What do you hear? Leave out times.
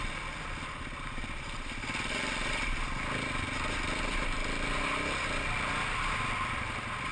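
KTM dirt bike engine running as the bike is ridden along a rough dirt trail, heard from a helmet-mounted camera, with the rattle of the ride over the ground.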